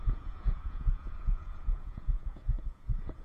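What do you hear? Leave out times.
Handling noise from a body-worn action camera being handled and carried: a dense run of irregular low thumps and rumbles.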